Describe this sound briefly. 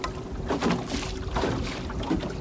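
Small waves lapping against an aluminum fishing boat's hull.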